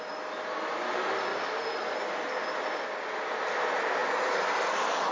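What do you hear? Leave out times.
Electric trolleybus approaching up the street, its traction motor giving a whine that rises in pitch, over tyre and traffic noise that grows steadily louder as the bus and a car come closer.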